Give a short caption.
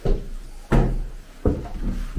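Footsteps climbing stairs.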